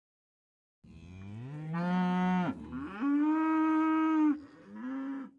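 A cow mooing three times: a long low moo that rises and then holds, a higher held moo, and a short last one.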